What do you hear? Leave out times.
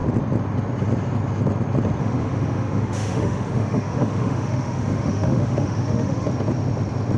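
Steady low rumble of engine and road noise heard from inside a moving vehicle.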